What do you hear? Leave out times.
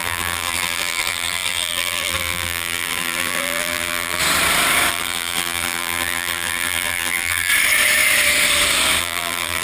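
Go-kart driving fast, recorded onboard: the motor's whine rises and falls with speed through the corners, over a heavy low rumble of wind and vibration on the camera. Brief stretches of hiss come and go.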